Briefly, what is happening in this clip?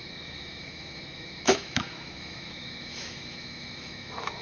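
A Mathews Halon compound bow is shot: a sharp snap as the string is released.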